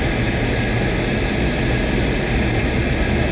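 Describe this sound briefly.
Steady cabin noise inside a Boeing 757-200 airliner: the low rush of its twin jet engines and the airflow over the fuselage, heard from a window seat, with a few faint steady tones above it.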